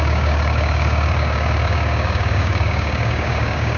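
Mercedes-Benz turbo diesel engine of a 2007 Freightliner M2 106 Sport Chassis idling, a steady low-pitched rumble.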